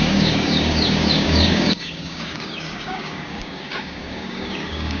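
A bird giving a quick run of about five descending chirps over a low rumble. About two seconds in, the rumble cuts off suddenly, leaving quieter background with a few more single chirps.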